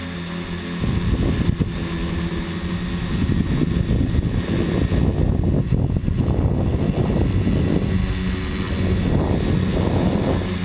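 Multirotor drone's electric motors and propellers whining steadily, heard from the onboard camera. Irregular low rumbling rises underneath through most of the middle and drops away near the end.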